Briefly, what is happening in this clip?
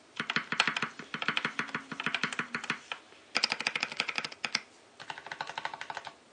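Typing on a Think6.5 V2 mechanical keyboard with lubed NovelKeys x Kailh Cream linear switches, an FR4 plate and ePBT keycaps: rapid runs of key clacks.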